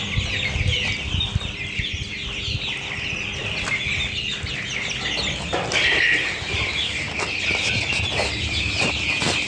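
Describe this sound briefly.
A flock of young Australorp chickens peeping and cheeping together, a dense chorus of short high calls.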